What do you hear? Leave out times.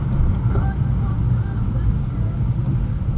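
Low road and engine rumble heard inside a car's cabin as it slows in city traffic.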